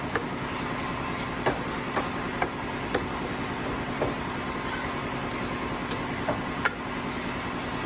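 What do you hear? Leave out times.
Meat cleaver chopping whole plucked chickens into quarters on a thick wooden block.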